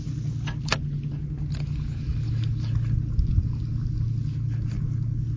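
Steady low rumble of wind and water around a small fishing boat on a shallow flat, with a sharp click about half a second in.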